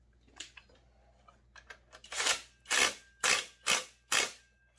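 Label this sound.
impact driver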